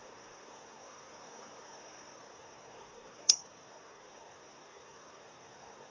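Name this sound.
computer mouse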